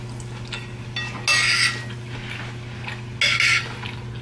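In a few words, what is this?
spoon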